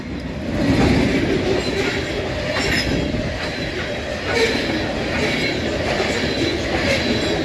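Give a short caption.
Nathan K3LA five-chime air horn on a GE C44-9W diesel locomotive, sounded for a grade crossing: shorter blasts.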